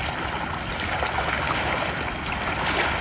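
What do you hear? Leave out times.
Small waves lapping gently at a sandy water's edge, under a low rumble of wind on the microphone.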